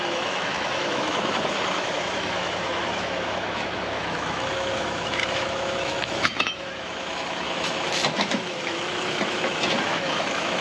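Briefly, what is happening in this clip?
Heavy diesel equipment engine running steadily.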